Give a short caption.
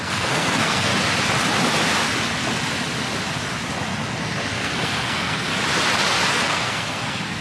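Small waves washing onto a sandy beach.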